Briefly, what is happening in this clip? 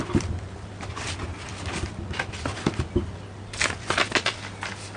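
Unboxing by hand: a cardboard shipping box is handled and cut open with a folding knife, with scattered rustles and clicks.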